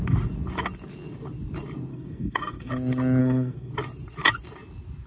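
A brass path light being unscrewed by hand, its threaded metal parts giving light clicks and scrapes, with a short steady low hum about three seconds in.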